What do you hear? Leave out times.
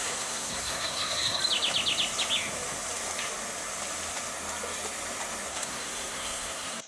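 Steady loud hiss of steam from a standing narrow-gauge steam locomotive.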